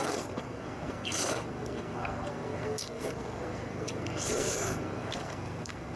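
Noodles being slurped from a bowl of spicy jjamppong (Korean-Chinese seafood noodle soup) in several short noisy pulls: one at the start, one about one and a half seconds in, and a longer one about four and a half seconds in, with a few light clicks between them.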